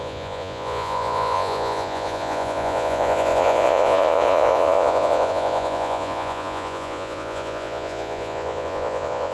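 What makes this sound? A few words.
model train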